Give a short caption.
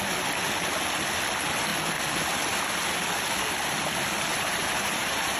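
Steady rushing of a stream: an even, unbroken hiss of running water.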